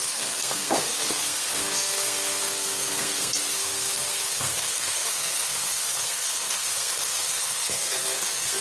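Rump steaks sizzling steadily in a hot ridged griddle pan as they sear on their second side, with a single sharp click about half a second in.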